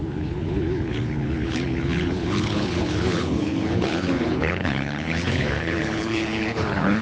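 Several motocross motorcycle engines running at once, idling and blipping, their pitches wavering up and down and overlapping, with a few faint sharp clicks.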